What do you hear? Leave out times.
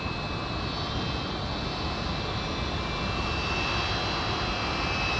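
Steady jet airliner noise: an even rush with a few faint high whining tones, slowly growing louder.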